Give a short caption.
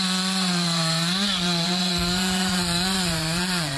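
Chainsaw running at high revs, its pitch wavering up and down as it cuts into a spruce.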